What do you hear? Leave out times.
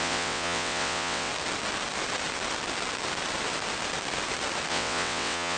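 Steady, even hiss with no other sound in it.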